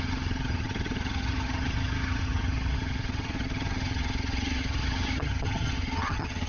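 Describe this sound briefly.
Dirt bike engine running at fairly steady revs while riding over a rocky trail, with scattered sharp knocks and clatter from the bike hitting stones.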